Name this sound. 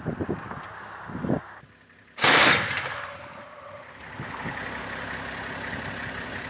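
machine gun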